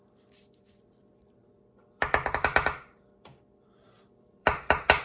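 A small plastic test barrel of dry soil being tapped to settle the soil down to the 1 millilitre mark: two quick runs of about eight sharp knocks each, one about one and a half seconds in and another near the end.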